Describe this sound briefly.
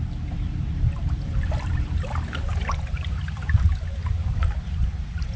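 Water lapping and trickling against a bass boat's hull over a steady low hum.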